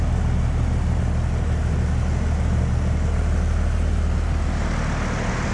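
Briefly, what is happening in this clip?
A 3-ton ICP R4A4 air-conditioner condenser running: the compressor's steady low hum under the whoosh of the condenser fan.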